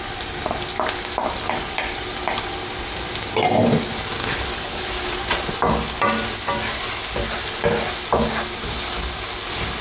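Chopped onion and garlic sizzling in hot olive oil in a non-stick frying pan, stirred with a wooden spoon. The spoon adds frequent short scrapes and light knocks against the pan over a steady hiss.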